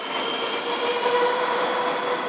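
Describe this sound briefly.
Madrid Metro 3400-series electric trains: the traction motors whine in several rising tones as one train accelerates out of the station.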